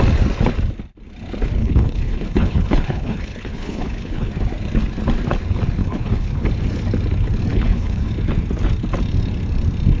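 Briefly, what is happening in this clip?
Mountain bike rolling along dirt singletrack, with wind buffeting the camera microphone as a steady low rumble, tyre noise on the dirt and frequent small clicks and rattles from the bike.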